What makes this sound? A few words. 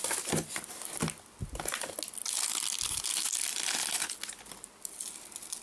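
bubble wrap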